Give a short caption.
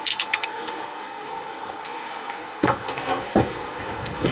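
Scattered handling noise from work inside a clothes dryer's cabinet and wiring.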